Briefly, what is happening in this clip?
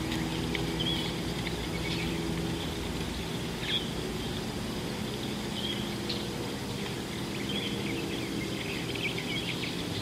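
Birds chirping on and off over a low steady hum and a faint steady high tone.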